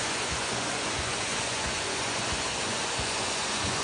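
Steady rush of water flowing over the rocks of a small creek.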